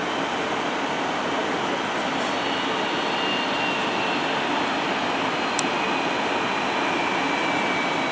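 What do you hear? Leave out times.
Jet engines of a taxiing Airbus A330-200 at low thrust: a steady rush with a faint whine that slowly falls in pitch. A few sharp clicks stand out briefly over it.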